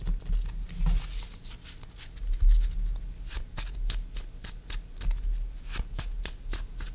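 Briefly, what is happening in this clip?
A deck of playing cards being shuffled by hand.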